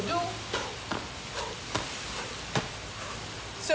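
Sneakers landing on asphalt in a series of forward broad jumps: four light, short thuds spread over about two seconds.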